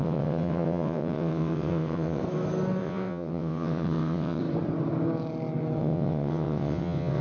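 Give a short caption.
Small-displacement vintage race car engine, heard from inside the cockpit, running hard at racing pace. Its note climbs and drops repeatedly as it works through the gears.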